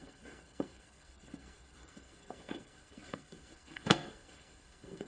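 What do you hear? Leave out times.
A Raspberry Pi board and its cables being pushed into a clear acrylic case.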